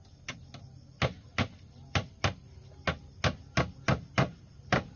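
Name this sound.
wood striking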